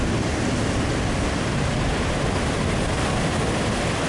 At the seaside, Sound of the waves, Very hot weather
Zoom H2n MS+ XY